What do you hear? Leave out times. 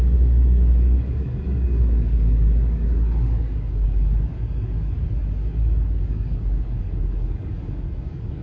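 Low rumble of a car's engine and tyres heard from inside the cabin while driving slowly.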